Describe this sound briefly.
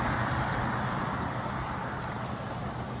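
A car passing close by and driving away.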